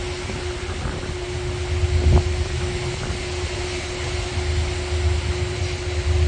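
Wind buffeting the microphone in a rumble that rises and falls in gusts, over a steady low hum.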